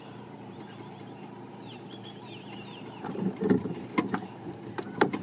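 Safari vehicle's engine idling with a faint steady hum. Faint high chirps come about two seconds in, and a few soft low sounds and sharp clicks follow in the second half.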